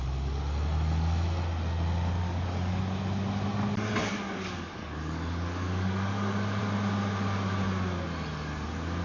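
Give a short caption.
A Caterpillar D6R XL bulldozer's diesel engine running as it pushes earth with its blade. The engine's pitch dips and recovers several times.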